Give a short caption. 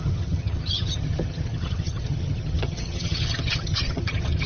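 Water trickling and dripping off a wet fishing net as it is pulled by hand out of a pond, with small splashes and clicks from the net, over a low steady rumble.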